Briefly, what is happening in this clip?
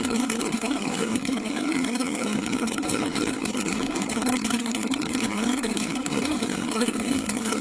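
Steady, unchanging drone of wind and road noise from riding a road bike, with no strokes or changes.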